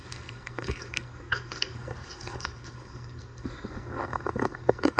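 Light clicks and taps of a small plastic toy being handled in a plastic bowl-shaped crib, with the rustle of a thin sheet being unfolded; the clicking and rustling grow busier about four seconds in.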